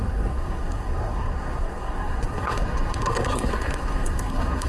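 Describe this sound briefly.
Electric bike rolling slowly to a stop, with steady low wind and road rumble on the bike-mounted microphone and a few sharp metallic clicks and rattles from the bike being handled.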